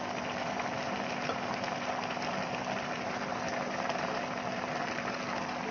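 Pinakbet, vegetables and fried fish in a little broth, simmering in a stainless steel pot: a steady fine bubbling and crackle of the boiling broth, with a faint steady hum underneath.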